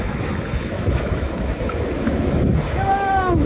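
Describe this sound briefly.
Wind buffeting the microphone over lapping water, with a few dull knocks.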